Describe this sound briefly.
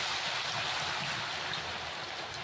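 Shredded potato deep-frying in hot oil in a steel kadai.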